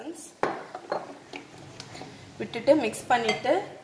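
A spoon clinking and knocking against a glass mixing bowl as a thin liquid pudding mix is stirred. There are a few sharp clinks in the first second and a half.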